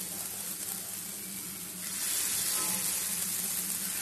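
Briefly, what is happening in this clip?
Batter sizzling in the hot oil of a non-stick paniyaram pan's wells.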